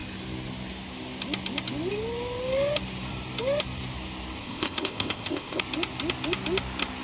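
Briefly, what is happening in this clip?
Lure-coursing machine's drive motor whining in repeated short rising bursts, with a few longer climbs in pitch as the lure is pulled faster, over a steady low engine hum.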